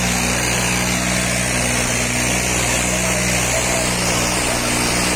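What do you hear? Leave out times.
John Deere 5210 tractor's three-cylinder diesel engine running hard at a steady speed, loaded by a disc harrow dug deep into the soil.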